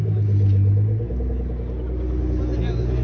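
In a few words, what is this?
car engine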